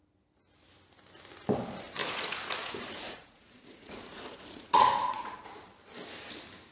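Glass bottles being handled: a knock about one and a half seconds in with a second or so of scraping and shuffling, then a sharp glass clink that rings briefly about four and a half seconds in, followed by light handling noises.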